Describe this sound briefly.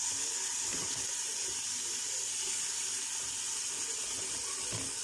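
Chunks of raw meat sizzling in hot fat with sautéed onion and garlic in an aluminium pot.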